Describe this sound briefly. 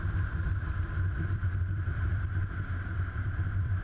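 Kawasaki KLR650 dual-sport motorcycle's single-cylinder engine running steadily at cruising speed, with wind noise over the microphone.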